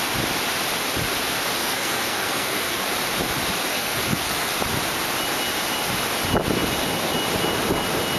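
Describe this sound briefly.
Heavy rain pouring steadily in a summer thunderstorm.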